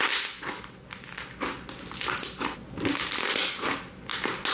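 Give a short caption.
Hands kneading and squeezing a lump of slime, with wet squishing and clusters of quick clicks and pops from air being pressed out.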